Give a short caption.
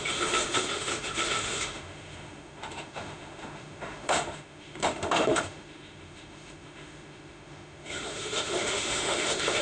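Bottled drinks poured in a steady stream into a large plastic jar of mixed drinks, liquid splashing into liquid.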